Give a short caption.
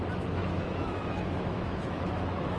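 Steady roar of Niagara Falls, an even rushing of falling water, with faint voices of people nearby.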